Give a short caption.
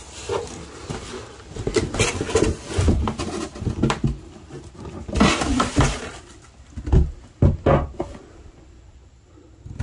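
Cardboard shipping box being handled: flaps and the boxed product rustling and scraping against the cardboard as the product box is lifted out.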